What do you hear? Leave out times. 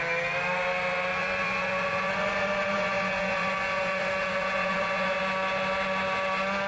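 FPV drone's electric motors and propellers whining steadily.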